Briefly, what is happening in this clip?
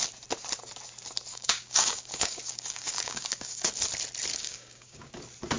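Plastic wrapping crinkling and tearing in irregular crackles as a sealed box of hockey cards is unwrapped and opened.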